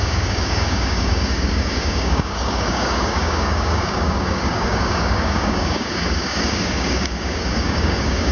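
Wind buffeting the microphone over the rushing, churning wake and swell behind a ferry, with a steady low rumble underneath.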